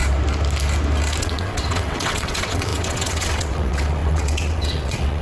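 Scattered soft crackles and crunches of a crunchy snack being eaten, clustered in the middle, over a steady low hum.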